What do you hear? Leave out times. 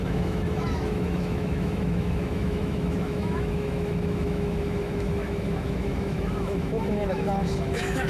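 Airbus A320 engines at taxi power, heard inside the cabin: a steady low rumble with a constant humming tone over it.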